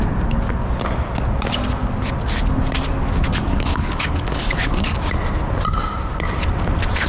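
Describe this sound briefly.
Pickleball rally: sharp pops of paddles striking the plastic ball.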